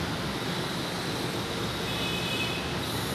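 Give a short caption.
São Paulo Metro Line 1 train standing at the platform: a steady mechanical hum and platform noise.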